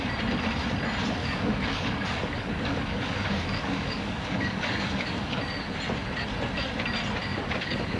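Freight train rolling past: an ST44 (Soviet-built M62) diesel locomotive pulling away, followed by covered hopper wagons, with a steady rumble of wheels and frequent clacks of wheels over rail joints.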